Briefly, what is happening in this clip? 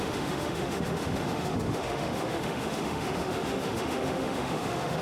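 Comofra horizontal feed mixer running empty, its augers turning in the tub: a steady mechanical drone and rattle.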